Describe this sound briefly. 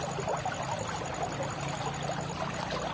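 Small shallow stream running over stones, a steady trickling of water.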